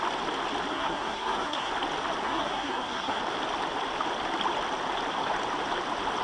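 Shallow river water running over a rocky riffle: a steady rush of flowing water.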